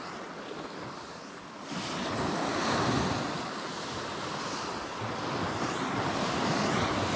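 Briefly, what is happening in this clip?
Small sea waves breaking and washing up the beach.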